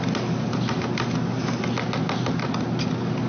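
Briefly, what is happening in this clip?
A gerbil making faint, rapid, irregular clicks and scratches at a small block.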